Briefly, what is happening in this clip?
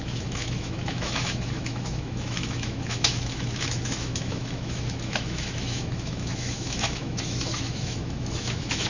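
Steady low hum with scattered light clicks and rustles, typical of craft supplies being handled.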